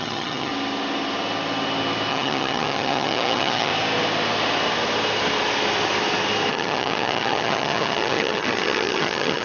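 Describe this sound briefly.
JR Hokkaido H100 series diesel-electric railcar pulling away from a station.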